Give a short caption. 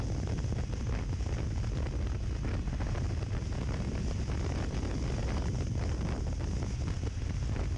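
Heavy, steady wind noise on the microphone at highway speed, over the running engine of a Kawasaki Ninja 300 parallel-twin motorcycle.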